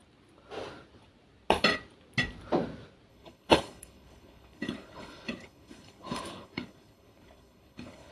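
Ceramic bowl and plate clinking and knocking several times, with short ringing, between softer sounds of a hand working curry gravy into rice on the plate.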